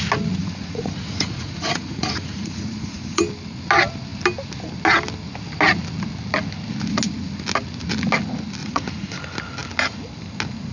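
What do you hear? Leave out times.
Irregular sharp clicks and knocks, sometimes several in quick succession, over a steady low rumble.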